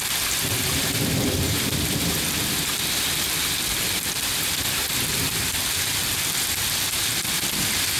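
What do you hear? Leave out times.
Steady rain falling on pavement.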